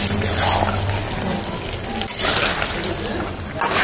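Mutton pieces coated in ginger-garlic paste sizzling in oil in a metal kadai while a metal spatula stirs them, scraping across the pan, with sharp clinks of the spatula against the pan about two seconds in and again near the end.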